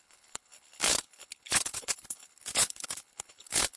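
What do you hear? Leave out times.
A cordless drill driving screws into wooden panels in short bursts, about ten of them at irregular spacing, each a brief raspy whirr.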